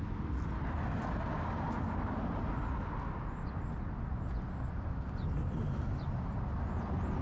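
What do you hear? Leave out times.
Road traffic: cars going by, the noise swelling and fading as they pass.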